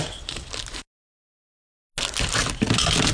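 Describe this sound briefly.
A small plastic parts bag being crinkled, rustled and opened by hand in irregular handling noises.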